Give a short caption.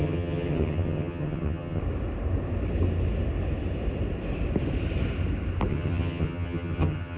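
R160 subway car running slowly through curved elevated track, heard from inside.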